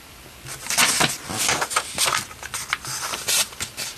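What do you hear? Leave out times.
A comic book's page being turned by hand.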